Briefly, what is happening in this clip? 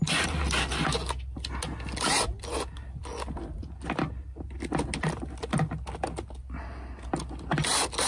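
Clinks and scrapes of metal battery cable terminals and bolts being handled, with several short runs of a cordless drill turning a terminal bolt.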